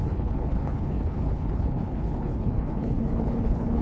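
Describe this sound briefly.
Yamaha Ténéré 700's parallel-twin engine running at a steady cruise, under a dense rumble of wind and road noise on the microphone.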